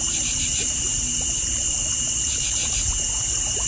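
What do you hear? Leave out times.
Insect chorus.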